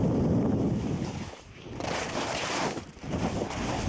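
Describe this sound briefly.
Wind buffeting the microphone of a body-worn camera on a skier running fast downhill, mixed with the hiss of skis sliding on snow.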